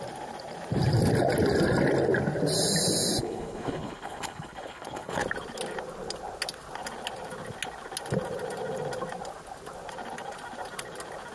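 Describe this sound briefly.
Underwater sound heard through a diving camera's housing.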